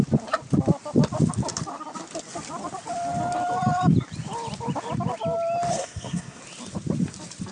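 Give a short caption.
A flock of hens clucking and squawking, many short calls overlapping.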